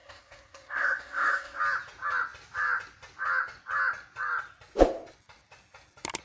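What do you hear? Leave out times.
Harsh, rasping animal calls in two series.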